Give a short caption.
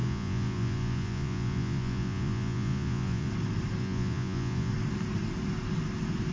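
Jet airliner cabin noise while taxiing.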